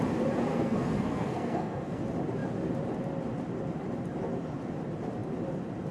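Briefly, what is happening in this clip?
Hanshin electric train running at speed, heard from just behind the driver's cab: a steady rumble of running noise with a faint steady tone and scattered clicks.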